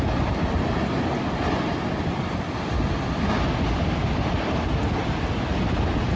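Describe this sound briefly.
Tornado wind and heavy rain making a dense, steady rushing noise.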